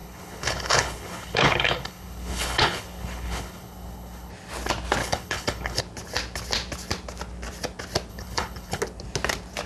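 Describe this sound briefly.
A deck of oracle cards being shuffled by hand.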